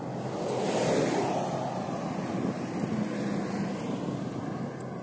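Road traffic on the bridge's carriageway: a steady noise of tyres and engines, swelling as a car goes by about half a second in.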